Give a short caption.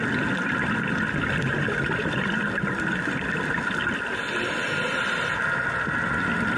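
Muffled underwater sound of a scuba dive: a scuba diver's exhaled regulator bubbles gurgling in irregular bursts over a steady watery hiss and hum. The sound changes abruptly a few times.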